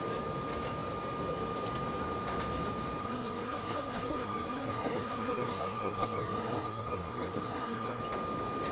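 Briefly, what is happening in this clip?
R32 subway car running along open track.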